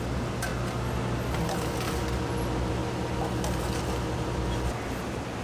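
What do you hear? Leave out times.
Commercial conveyor bun toaster running with a steady low electrical hum, with a few light clicks of buns and metal being handled.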